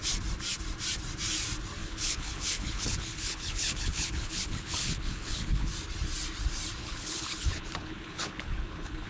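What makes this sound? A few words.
rubbing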